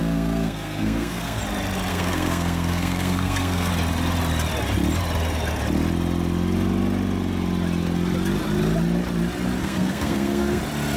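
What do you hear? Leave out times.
Flat-twin engine of a 2007 Ural Patrol 2WD sidecar motorcycle running under load off-road.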